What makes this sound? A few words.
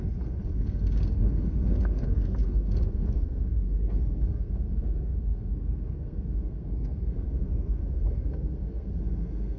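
vehicle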